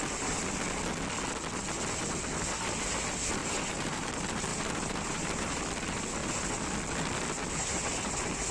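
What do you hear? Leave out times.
Steady rumble and rushing wind of a moving vehicle at speed, loud and unbroken.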